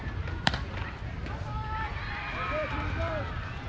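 Distant voices of players and spectators calling out across a softball field over a low outdoor rumble, with one sharp knock just under a second in.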